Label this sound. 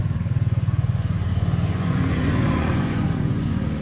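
vehicle engine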